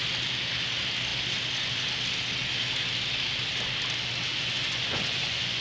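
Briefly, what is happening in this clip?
HO-scale model intermodal train rolling past on the track, its many wheels making a steady hiss like rain, over a faint low hum.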